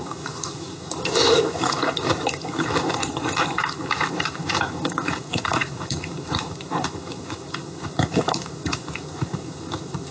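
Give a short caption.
Close-miked mouth sounds of a person chewing yellow stingray liver: irregular wet smacks and small clicks.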